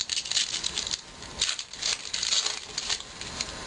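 Foil wrapper of a 2011 Topps baseball card pack crinkling as it is torn open and handled, with the cards being pulled out. A dense run of crisp crackles.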